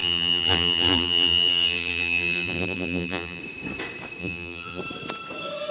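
Alstom R160 subway train pulling into the station and braking, its wheels squealing in high steady tones with knocks as the wheels run over the rail joints. A lower steady tone comes in near the end as the train slows.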